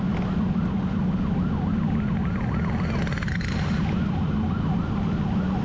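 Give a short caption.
Emergency vehicle siren wailing in a fast, repeating up-and-down yelp, heard from a moving motorcycle over its steady engine and wind rush.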